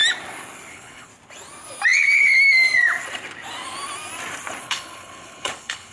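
A child's high-pitched screams, twice: a short one at the start and a longer held one of about a second from about one and a half seconds in. A run of sharp clicks and knocks follows near the end.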